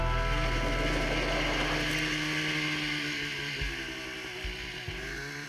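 Two-stroke snowmobile engine running as the sled rides along, the sound fading steadily away, with a few dull thumps about three and a half and four and a half seconds in.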